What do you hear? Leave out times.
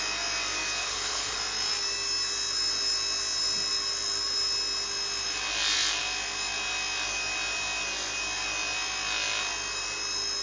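Bench polishing motor running steadily, its buffing wheel spinning against a watch case held to it. The metal rubs on the wheel in a steady hiss.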